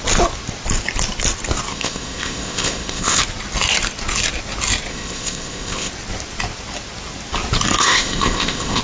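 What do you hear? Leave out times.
A dog biting and chewing raw meat and bone, likely a duck neck, with wet crunches.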